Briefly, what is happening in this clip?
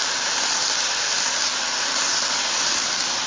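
N-gauge model electric trains running on sectional track: a dense, fast clicking of small metal wheels over the rail joints, with a light motor whir.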